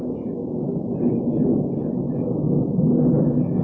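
Steady low background rumble, with no speech, swelling slightly about three seconds in.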